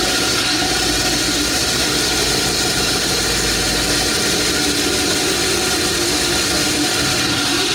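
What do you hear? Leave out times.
Hand-held concrete cut-off saw running steadily under load, its blade cutting into a concrete floor, with a hiss of high-pitched grinding over the motor.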